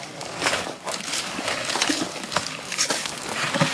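Gravel and small stones clattering and scraping as they are scooped into and tipped out of plastic buckets, in irregular knocks.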